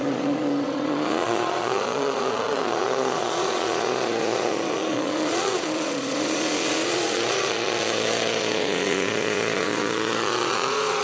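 Small-block V8 engine of a mini modified pulling tractor, held at high revs at the line, then pitching up about a second in as it hooks and pulls the sled. The revs surge up and down under load before the engine falls away near the end as the pull finishes.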